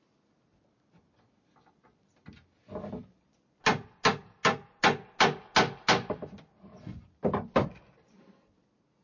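Hammer driving hand-forged square nails into the hardwood ladder frame: a run of about seven quick, sharp ringing blows starting about three and a half seconds in, then two more near the end, after a few soft knocks.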